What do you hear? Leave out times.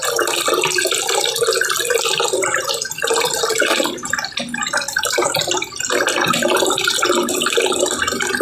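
Water from a small spillway waterfall pouring into a koi pond.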